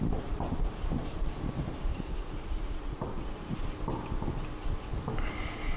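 Dry-erase marker squeaking and scratching across a whiteboard as words are written, in a quick run of short strokes with small taps between letters.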